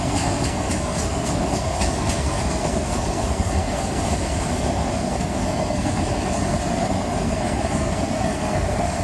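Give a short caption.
Loaded freight cars rolling past: a steady rumble and rush of steel wheels on rail.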